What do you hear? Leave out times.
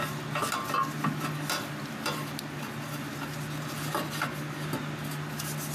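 Scattered small clicks, scrapes and rustles of hands working a rubber breather hose into place on a small engine, over a steady low hum.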